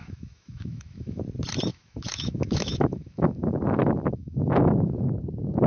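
Wind buffeting a cellphone microphone in gusts, a loud uneven low rumble, with a few sharp crackles about one and a half seconds in.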